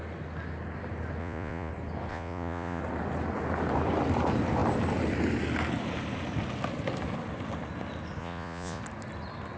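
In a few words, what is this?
ambient noise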